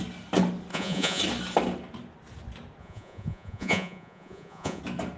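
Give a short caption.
A metal-legged chair being moved on a tiled floor.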